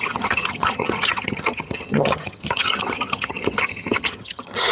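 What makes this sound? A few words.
eating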